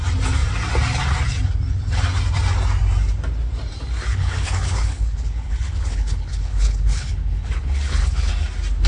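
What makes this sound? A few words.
wiping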